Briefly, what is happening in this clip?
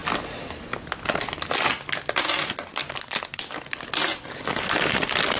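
Plastic packaging crinkling and tearing by hand in irregular bursts as a new RC speed controller is unwrapped from its bag.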